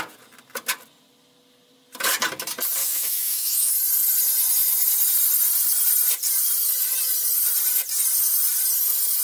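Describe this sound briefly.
A sheet-steel floor patch panel scraping and clanking against the cab floor of a 1966 Ford F100 as it is pushed and shifted into place.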